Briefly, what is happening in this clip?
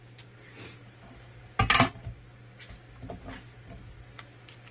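Celery stalks being snapped and pulled apart by hand on a wooden cutting board.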